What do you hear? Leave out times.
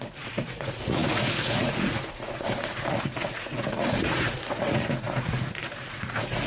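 Hands crushing and crumbling a pressed slab of cleaning powder (lemon Comet, baking soda and chalk): soft crunching as the slab breaks, and powder rustling and pattering as it is squeezed through the fingers. It comes in irregular bursts.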